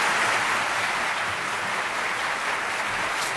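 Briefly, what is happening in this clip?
Steady, dense applause from a full chamber of legislators clapping.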